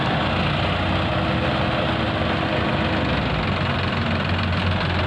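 Diesel engines of a combine harvester and a Sonalika tractor running at close range: a loud, steady engine drone that shifts in pitch about three and a half seconds in.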